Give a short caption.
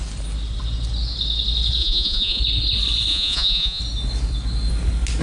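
Outdoor countryside ambience.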